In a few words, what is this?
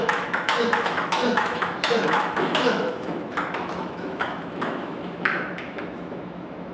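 table tennis ball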